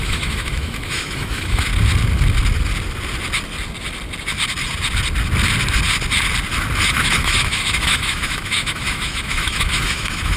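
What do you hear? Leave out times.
Storm wind buffeting the microphone over a steady rush of seawater washing across flooded pavement.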